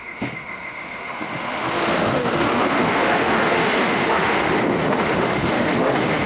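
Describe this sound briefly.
A steady rumble with a high, fluttering whine from the departing NJ Transit electric train on the far track.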